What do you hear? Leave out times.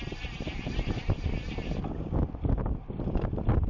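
Wind buffeting the microphone of a bicycle-mounted camera at road-riding speed (about 35 km/h), a dense, gusty low rumble.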